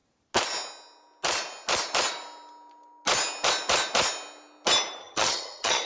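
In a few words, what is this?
pistol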